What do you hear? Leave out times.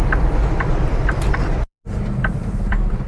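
Steady engine and road noise inside a semi-truck cab while driving.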